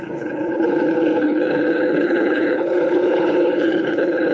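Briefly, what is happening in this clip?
Bolivian red howler monkey roaring.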